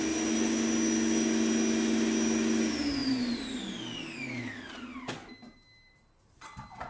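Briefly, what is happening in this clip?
Thermocook Pro M blender-cooker blitzing chillies into paste. After a few short beeps.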